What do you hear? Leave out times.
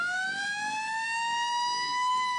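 Fire engine siren wailing loudly.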